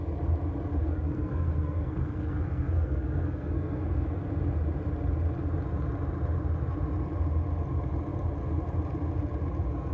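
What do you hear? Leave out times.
A coal boiler's retort burner running under forced draught: the WPA 07 blower fan hums steadily and the fire gives a low, even rumble.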